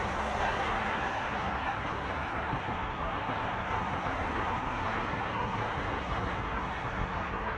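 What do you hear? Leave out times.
Boeing 747-400F freighter's four jet engines at takeoff thrust during the takeoff roll.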